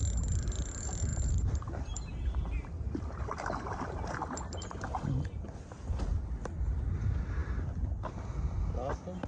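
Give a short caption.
Handling noise from a spinning reel worked by hand right at the microphone: scattered knocks and clicks.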